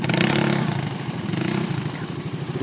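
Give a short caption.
ATV engine running steadily.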